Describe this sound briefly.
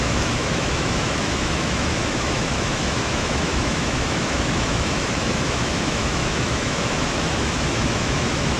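Steady, even rushing noise with no breaks, and a faint low hum beneath it.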